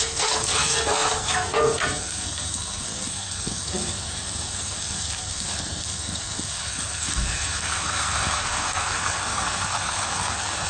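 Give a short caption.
Metal spatula strokes scraping across the hot steel top of a Blackstone griddle.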